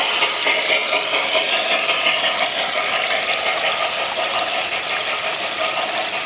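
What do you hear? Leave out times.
G scale model train running past on garden-railway track.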